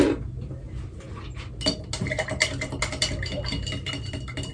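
A knock just after the start, then from about two seconds in a dense run of light ticks and clinks at a glass bottle as table salt is tipped into a vinegar and hydrogen peroxide mix.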